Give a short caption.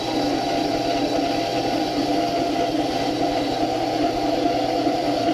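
Benchtop bandsaw with a speed-reduction pulley kit, running at its slowed metal-cutting blade speed while its blade saws through 1-inch metal tubing. The motor hum and blade whir hold steady over a hiss of cutting.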